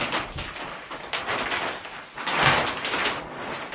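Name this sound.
plastic sheet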